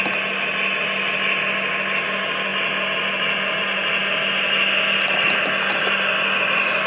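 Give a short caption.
QSI sound decoder in a Proto 2000 HO-scale RS27 model diesel locomotive plays a steady ALCO diesel engine running sound through its small speaker.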